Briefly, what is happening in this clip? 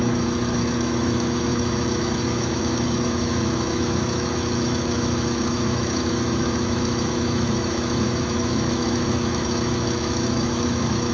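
Milling machine running with a 3/8 in end mill cutting a V-groove into an aluminium block.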